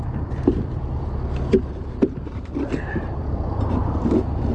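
A crowbar prying at a steel cash drawer makes a few sharp metal knocks, the loudest about two seconds in. Under them runs the steady low rumble of an idling vehicle.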